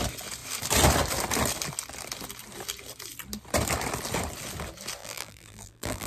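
Plastic food wrapper crinkling and tearing as a chicken roll is unwrapped by hand, in irregular rustling bursts that thin out near the end.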